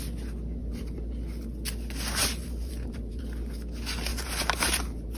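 Paper dollar bills rustling in the hands as a stack of cash is handled and put back into a binder cash envelope, in a string of short crisp rustles and flicks.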